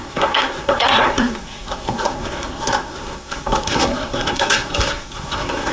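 Computer cables being handled and pushed into place inside an open desktop PC case: irregular clicks, rustles and light knocks of wire and plastic against the sheet-metal chassis. The loudest knocks come at the start and about a second in.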